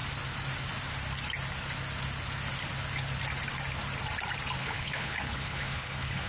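BG109 engine performance restorer being poured from its metal can through a funnel into a car engine's oil filler: a faint trickle of liquid, with a small click about one and a half seconds in and a few little ticks and drips as the can is tipped and drained.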